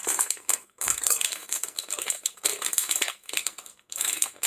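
Plastic wrapping being handled, crinkling in irregular bursts, with a soft knock about a second in.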